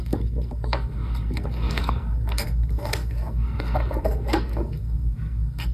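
A stack of trading cards being handled and squared up: irregular light clicks and soft rustles of card edges tapping and sliding, over a steady low hum.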